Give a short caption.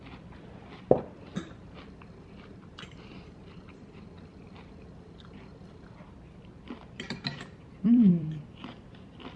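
Close-miked chewing and biting of food, with a fork and knife clicking against the plate now and then.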